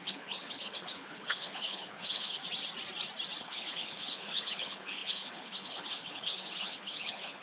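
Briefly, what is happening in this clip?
Barn swallows twittering: a faint, fast, continuous run of short high chirps and warbles.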